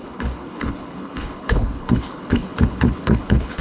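Footsteps on a hardwood floor: a string of soft, irregular thumps, a few a second.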